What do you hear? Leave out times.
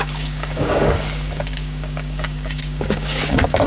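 Handling noise as a coax aerial plug is fitted to the back of a CB radio: scattered light clicks and rattles of the metal plug and leads against the set's case.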